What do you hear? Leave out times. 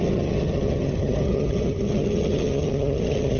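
Suzuki Bandit's inline-four engine pulling steadily on the open road, its note slowly falling and rising with the throttle through the bends, under heavy wind buffeting on the helmet-less action-camera microphone.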